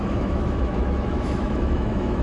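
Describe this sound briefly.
JCB Fastrac 3185 tractor's diesel engine running under load as the tractor pulls away from a standstill in high range, heard from inside the cab.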